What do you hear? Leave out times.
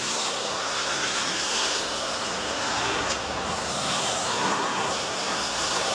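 Horizontal Dingler steam winding engine running slowly.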